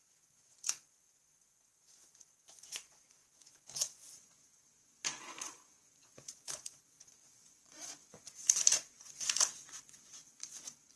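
Paper and books being handled on a desk: a sharp click about half a second in, then irregular rustles and knocks as a tabbed book or pad is lifted and shifted, loudest about eight and a half to nine and a half seconds in. A faint steady high whine runs underneath.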